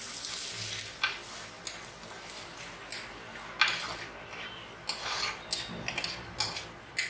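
Kudam puli (Malabar tamarind) water poured into a hot pan of sautéed onions, hissing as it hits the oil and fading over a second or so. A steel spoon then stirs and scrapes against the pan with a run of clicks.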